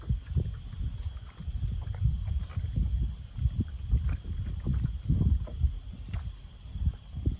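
Wind buffeting the microphone in an uneven, gusting low rumble, over a faint steady high-pitched whine.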